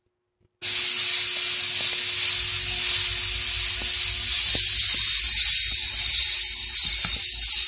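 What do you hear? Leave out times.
A few faint rustles and clicks.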